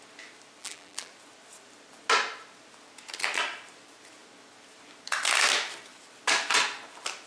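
Playing cards being shuffled: a series of short, irregular riffles and rustles, the longest and loudest about five and a half seconds in.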